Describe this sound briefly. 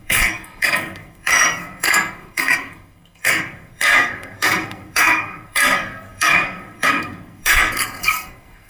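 A steel hand tool chipping quartz out of a seam in a rock wall.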